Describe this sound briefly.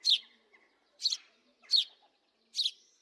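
A small bird chirping.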